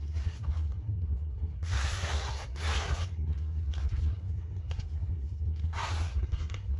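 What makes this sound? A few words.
chalk crushing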